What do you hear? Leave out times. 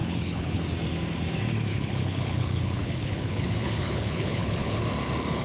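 Steady low hum of a distant engine over faint outdoor background noise.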